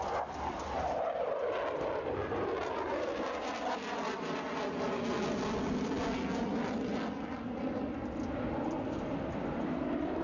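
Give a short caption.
F-15 fighter jet's twin turbofan engines running at high power through a maneuvering pass: loud, continuous jet noise. In the latter part the sound sweeps up and down in pitch as the jet passes over.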